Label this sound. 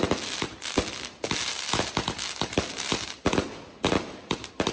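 firework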